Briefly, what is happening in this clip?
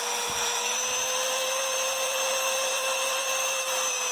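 Electric belt sander, clamped upside down, running steadily as a steel knife blade is ground against its belt: a continuous motor whine with a gritty grinding hiss. The whine dips slightly in pitch at times as the blade is pressed on and rises again when it is lifted.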